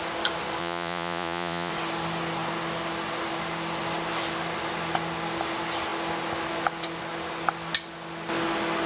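A knife slicing raw goat meat on a wooden cutting board, the blade giving a few sharp knocks as it meets the board, over a steady machine hum like a running fan. The hum drops out for about half a second around seven and a half seconds in.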